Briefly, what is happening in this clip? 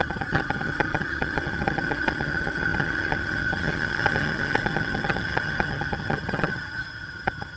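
Dirt bike engine running while under way, heard from the rider's helmet, with frequent knocks and rattles from the bumpy ground.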